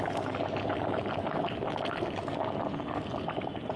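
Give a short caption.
A pot of greens boiling hard.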